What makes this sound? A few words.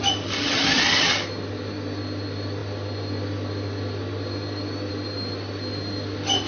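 sewing machine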